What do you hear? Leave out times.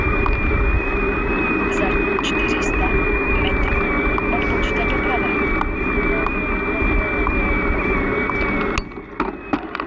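Riding noise on a bicycle: wind on the microphone and tyres on a paved road.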